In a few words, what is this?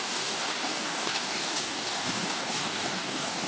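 swimmers splashing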